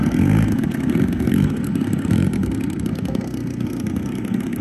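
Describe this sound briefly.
Engine of a large radio-controlled aerobatic airplane running at low throttle, its propeller spinning, as the plane taxis across grass.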